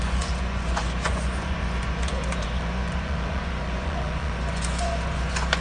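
Steady low hum with a scatter of faint clicks and paper handling as a hardcover picture book's page is turned.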